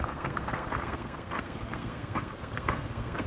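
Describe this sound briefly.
Wind buffeting the microphone while riding a Yamaha Crypton S at cruising speed, with the small motorcycle's engine and road noise running steadily underneath.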